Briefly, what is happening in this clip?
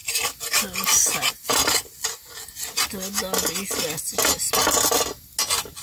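Metal spatula scraping and clinking against an iron griddle as flatbread is worked loose over a wood fire, in many irregular short rasping strokes.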